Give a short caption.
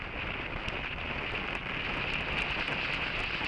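Wind rushing over the microphone of a camera on a moving motorcycle.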